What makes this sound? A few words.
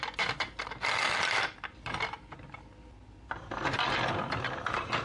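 marble run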